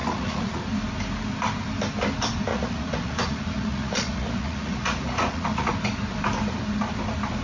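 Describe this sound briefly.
Scattered plastic clicks and light knocks of a flat-screen computer monitor being handled and lifted on its stand, over a steady low hum.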